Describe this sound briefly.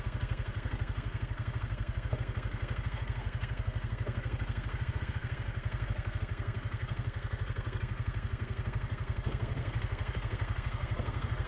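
Dual-sport motorcycle engine running at a steady, even pace, with no revving.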